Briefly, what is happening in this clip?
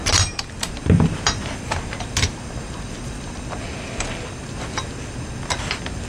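Hammer tapping a steel pin punch to drive a splined pin out of a Meazzi hi-hat stand part on a small anvil.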